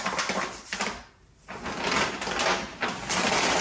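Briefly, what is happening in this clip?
Gift-wrapping paper rustling and crinkling as it is handled and folded, in long stretches broken by short pauses.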